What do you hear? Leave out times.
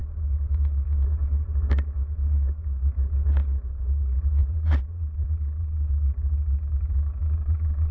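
Steady low rumble of wind and road noise on a bicycle-mounted action camera's microphone while riding, with a few sharp knocks scattered through it.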